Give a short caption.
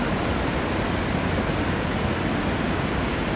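Steady rushing noise of ocean surf breaking along a beach, an even wash with no separate wave crashes standing out.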